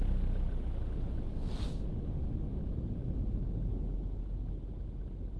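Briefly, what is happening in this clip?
Paramotor engine throttled back.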